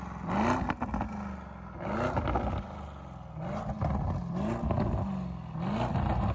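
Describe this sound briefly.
Lamborghini Urus S's twin-turbo V8 exhaust being revved while parked.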